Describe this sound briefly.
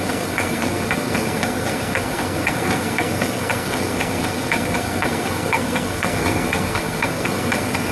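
Small coffee-cup gamma Stirling engine running on hot water.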